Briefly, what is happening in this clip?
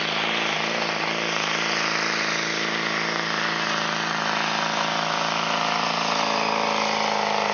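Diesel engine of a 1990s Ford pickup running at full throttle while dragging a weight-transfer pulling sled, a loud steady drone.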